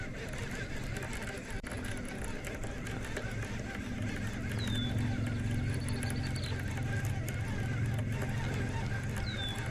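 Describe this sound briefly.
Steady low hum of a bow-mounted electric trolling motor pushing a small fishing boat.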